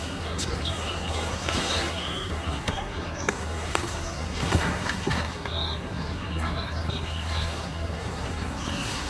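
Small birds chirping in short scattered calls over a steady low hum of distant city traffic, with a few soft taps.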